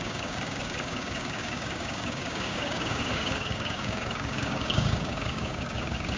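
Small decorated dump truck's engine running at low speed as it drives slowly, with a steady rapid low pulsing.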